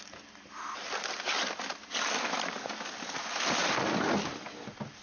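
Rustling and scraping handling noise as a mud motor is hoisted and laid across a snow-covered, grass-brushed layout boat. It is loudest about three and a half seconds in and dies away shortly before the end.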